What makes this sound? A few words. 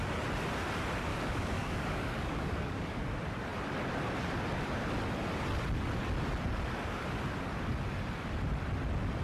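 rushing noise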